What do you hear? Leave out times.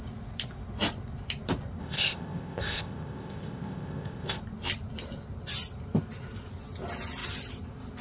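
Rotary cutter rolling through layered quilted fabric on a cutting mat to round a corner, heard as faint scrapes and small clicks.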